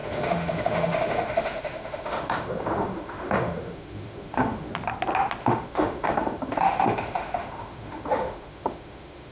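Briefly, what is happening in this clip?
Backgammon being played over the board: short bouts of rattling, heard as dice shaken in cups, alternating with sharp clicks as checkers are set down, turn after turn.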